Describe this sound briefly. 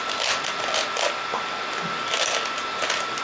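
The plastic layers of a 3x3 Rubik's cube being turned quickly by hand: runs of rapid clicking and clacking with short pauses between them.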